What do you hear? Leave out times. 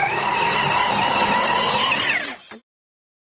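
Electric motor and gear drivetrain of an RC scale crawler whining under load as it churns through deep mud, the pitch wavering up and down.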